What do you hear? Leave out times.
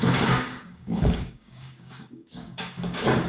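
Large cardboard box being pulled open: cardboard scraping, rubbing and tearing in several noisy bursts.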